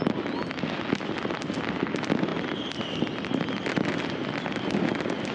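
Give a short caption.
Many fireworks and firecrackers going off at once across a city, a dense unbroken crackle of pops and bangs.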